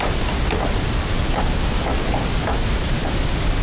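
A small screwdriver driving tiny Phillips screws into the side of a laptop screen frame, giving about half a dozen light, irregularly spaced clicks.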